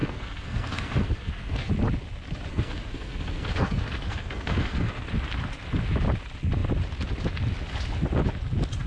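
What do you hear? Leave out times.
Mountain bike riding down a rough, leaf-covered dirt trail: wind buffeting the microphone in a steady low rumble, tyres rolling over leaves and dirt, and frequent knocks and rattles as the bike hits roots and rocks.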